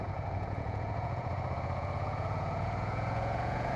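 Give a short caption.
Motorcycle engine running while riding in town traffic, its pitch rising several times as it accelerates.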